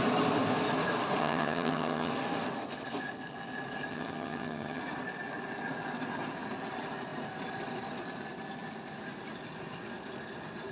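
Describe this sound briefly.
Model train running: a small electric locomotive motor whirring and its wheels and wagons clattering along the rails.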